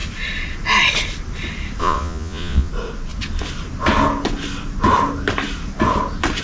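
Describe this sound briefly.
A person exercising: feet striking the ground in knee-raise and kick moves.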